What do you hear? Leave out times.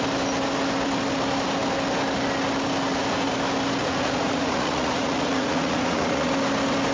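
A fire apparatus engine running steadily at one constant pitch.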